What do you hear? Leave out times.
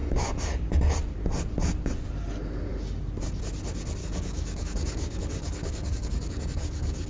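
Pencil scratching on drawing paper as lines are sketched.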